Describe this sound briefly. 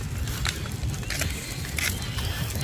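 Wheels of a wagon-style dog stroller rolling over cracked asphalt: a low steady rumble with scattered light clicks and knocks.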